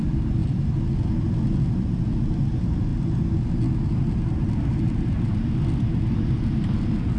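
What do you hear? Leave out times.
Boeing 777-300ER cabin noise at a window seat: a steady low rumble of its GE90 engines and the airflow over the fuselage.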